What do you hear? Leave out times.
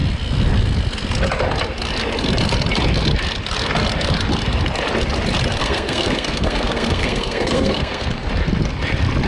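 Mountain bike ridden hard over a dirt trail: wind buffeting the microphone, with tyre noise and frequent short clicks and rattles from the bike.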